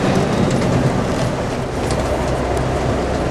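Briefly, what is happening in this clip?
Volvo coach's diesel engine running steadily under way, with tyre and road noise, heard from inside the driver's cab.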